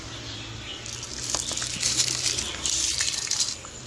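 Soaked rice being poured from a bowl into a pot of boiling water: a splashing rush that starts about a second in and dies away shortly before the end.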